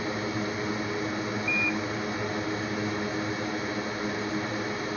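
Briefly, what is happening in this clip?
Steady fan whir with an even low hum, unchanging throughout.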